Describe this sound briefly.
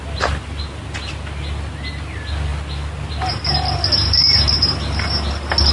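Outdoor ambience of birds giving short chirping calls over a steady, high, pulsing insect chirr.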